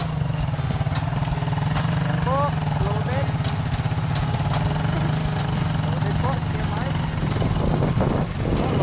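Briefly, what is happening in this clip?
Motorcycle tricycle engine running at a steady cruise, a constant low drone, with wind and road noise.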